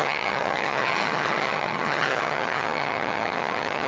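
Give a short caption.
Cabin running noise of a Metrowagonmash 81-775/776/777 "Moscow-2020" metro train moving through a tunnel: a steady rush and rumble of wheels on rails, with a few sharp clacks from the track. It grows slowly louder.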